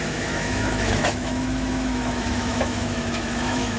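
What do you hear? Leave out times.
Genie telehandler's diesel engine running and repeatedly revving up and dropping back as it works its forks and boom, with a few sharp knocks and cracks along the way.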